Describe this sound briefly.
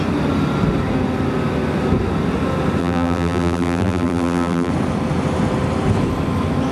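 Komatsu PC800LC hydraulic excavator's diesel engine running under load as it digs, swings and dumps a bucket, its pitch shifting slightly with the work.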